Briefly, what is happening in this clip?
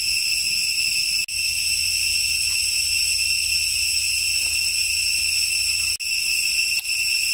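A steady, high-pitched insect chorus droning without a break, with faint scattered clicks and knocks beneath it.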